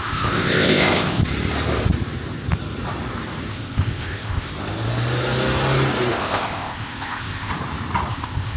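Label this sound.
scooter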